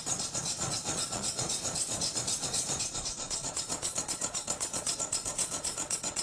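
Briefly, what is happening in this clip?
Old lathe running with a cutter on its spinning faceplate milling the face of a cast metal donkey water pump body.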